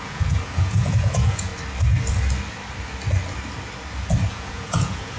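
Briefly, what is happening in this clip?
Computer keyboard being typed on: a scattered, irregular run of faint key clicks with dull low thuds as a command is keyed in.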